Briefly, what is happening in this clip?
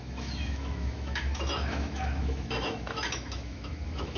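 A steel roller chain and hand tools clinking and rattling as the chain is worked onto the gearbox and axle sprockets. The clicks are irregular and scattered, over a faint steady low hum.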